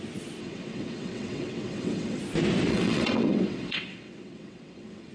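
Snooker balls clicking: two short, sharp clicks of ball contact a little past halfway, about two-thirds of a second apart, over a low hall murmur.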